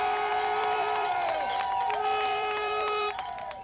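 Brass instruments holding long, steady notes in chords, several pitches at once, with notes changing in overlapping steps and bending down as they end.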